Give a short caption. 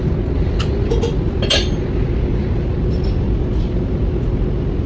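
Metal hand tools clicking and clinking against engine parts.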